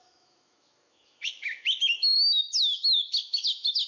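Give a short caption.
Male oriental magpie-robin singing.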